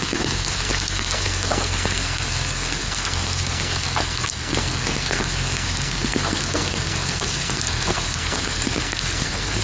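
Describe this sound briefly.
Steady rain falling, with many separate drops ticking sharply and irregularly on top of the even hiss.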